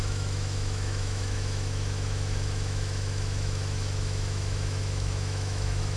grosse klimalüftung unter holzüberdachung nahe dem zentralen city parkplatz
fieldrecordings international: social ambiences/ listen to the people - in & outdoor nearfield recordings